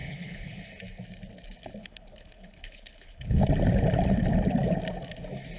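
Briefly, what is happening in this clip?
Scuba diver's exhaled bubbles from the regulator, heard underwater.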